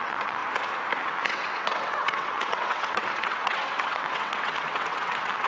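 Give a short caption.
Audience applauding: a steady wash of many irregular hand claps.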